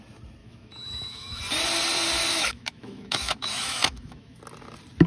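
DeWalt 20V cordless drill boring out a broken exhaust manifold stud in a 1947 Ford 8N engine. The motor winds up about a second in, runs steadily for about a second, stops, then comes in a few short bursts as the bit works through the stud.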